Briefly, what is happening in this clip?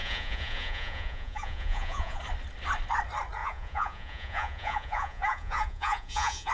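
Wind buffeting the microphone over a steady rush of falling water.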